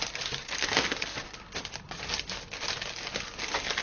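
Clear polythene kit bag crinkling irregularly as hands handle and open it to get the clear plastic parts out.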